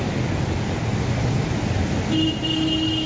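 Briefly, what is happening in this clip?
Traffic moving along a flooded road: a steady wash of engines and tyres through standing water, with vehicle horns honking several times.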